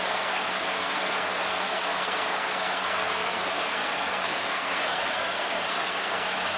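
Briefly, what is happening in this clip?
Kubota ARN460 combine harvester running under load as it cuts and threshes rice: a loud, steady mechanical din from its diesel engine and threshing works, with a constant low hum underneath.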